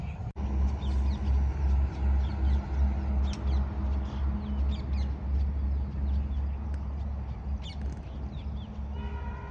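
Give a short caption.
Outdoor ambience: birds chirping now and then over a steady low hum.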